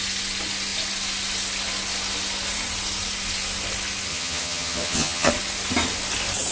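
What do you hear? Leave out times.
Courgette galettes frying in hot oil in a pan, a steady sizzle throughout over a low steady hum.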